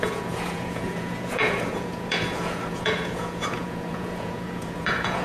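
Wooden spoon stirring chicken in a metal pot, knocking and scraping against the pot's sides in sharp, irregular knocks about once a second.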